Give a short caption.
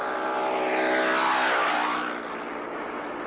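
Steady road noise of a car driving.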